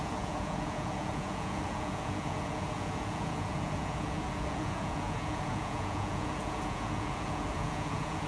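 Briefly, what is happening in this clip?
Inside a rubber-tyred Alstom NS-16 metro car under way: a steady rolling din with the whine of the traction motors.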